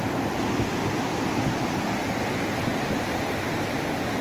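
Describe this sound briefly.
A river in flood, thick with mud, rushing in a loud, steady torrent.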